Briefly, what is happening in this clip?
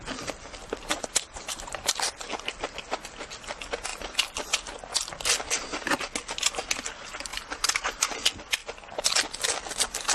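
Close-miked eating sounds: crunchy chewing of crispy breaded nuggets, a dense, unbroken run of crackles and wet mouth clicks.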